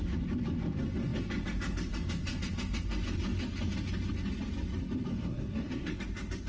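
Steam locomotive chuffing in a rapid, even beat over a deep rumble, slowly getting quieter toward the end.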